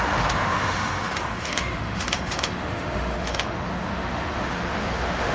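Street traffic noise as a Neoplan electric trolleybus approaches, growing louder near the end, with a few sharp clicks in the middle.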